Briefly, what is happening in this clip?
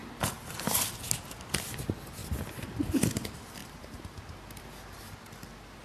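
Paper slips rustling and crinkling as they are picked up and unfolded close to a lectern microphone, with a few sharper clicks among them.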